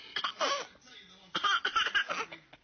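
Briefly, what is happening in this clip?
A young child laughing in several bursts.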